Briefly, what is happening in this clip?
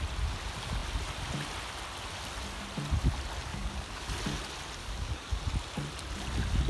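Small waves washing and lapping over a pebbly, rocky shore.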